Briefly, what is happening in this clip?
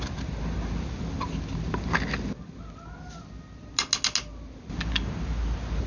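Small decorations, beads and foam balls, being poured and dropped into a glass dish of slime: scattered light taps and clicks.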